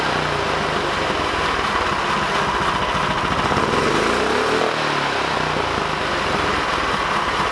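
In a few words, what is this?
small engine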